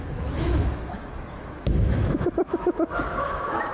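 BMX bike rolling over a wooden ramp, then one sharp thud about two seconds in as the bike lands a box jump, followed by short shouts and a held whoop from onlookers.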